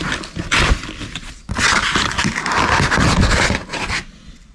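Taped cardboard box being ripped open by hand: noisy tearing and crinkling in bursts, the longest from about two to nearly four seconds in, then quieter.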